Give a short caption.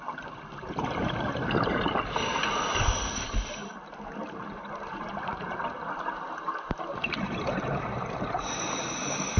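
Scuba regulator breathing heard underwater.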